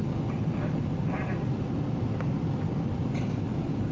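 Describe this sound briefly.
Steady low cabin rumble of a Boeing 777-300ER on approach to landing: the GE90-115B engines and the rush of air over the airframe, heard from a window seat.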